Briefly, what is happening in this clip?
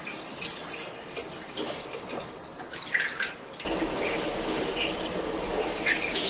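Soup simmering in a ceramic clay pot on a gas stove.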